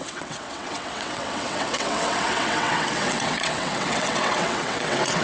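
Hands pulling wires and a circuit board through an open amplifier case: a steady rustle and scrape of handling, with a few sharp clicks and knocks, the loudest about five seconds in.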